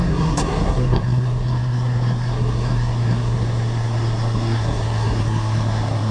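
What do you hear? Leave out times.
Cockpit noise of a Hawker 800SP business jet taking off and climbing: its turbofan engines and airflow make a loud, steady drone.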